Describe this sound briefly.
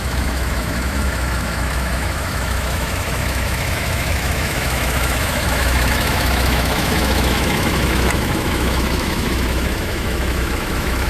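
MAN 19.361 tractor unit's diesel engine idling, a steady low pulsing.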